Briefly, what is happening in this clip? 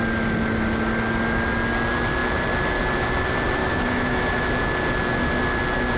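Electric motor and propeller of a 9 mm foam Yak 55 RC model plane running in flight, heard from on board.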